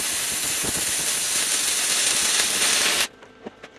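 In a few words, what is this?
welder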